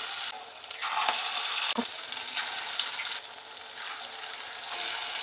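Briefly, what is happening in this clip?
Piyaju (onion-and-lentil fritters) sizzling as they deep-fry in hot oil, with portions of batter dropped in by hand.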